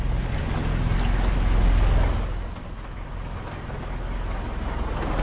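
Wind on the microphone and waves washing against a bamboo outrigger fishing boat on open sea: a low rumbling rush that swells for the first two seconds or so, then eases off.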